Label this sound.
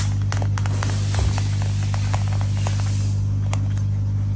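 animal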